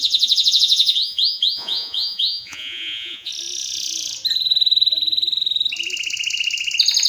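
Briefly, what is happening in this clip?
Songbird singing: fast high trills and whistled chirps in bursts with short pauses.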